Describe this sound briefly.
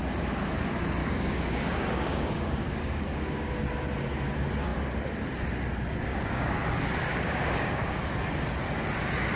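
Steady, distant jet roar of an Airbus A330-200 rolling out on the runway after landing.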